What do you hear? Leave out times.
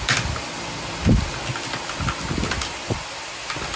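Typing on a Vissles V84 wireless mechanical keyboard: an uneven run of key clicks.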